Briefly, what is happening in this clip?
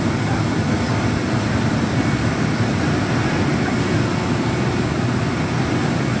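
Steady cabin noise inside a Boeing 767-200ER in flight on approach: the low rumble of the engines and airflow over the fuselage, with a faint steady high whine above it.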